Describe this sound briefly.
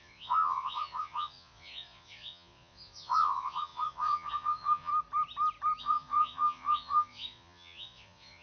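Zebra doves (perkutut), male and female, calling back and forth.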